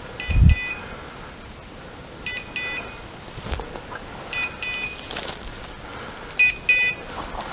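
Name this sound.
beeper collar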